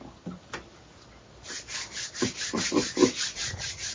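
Palms rubbed quickly back and forth against each other, starting a little under two seconds in: a faint, even swishing of about six strokes a second.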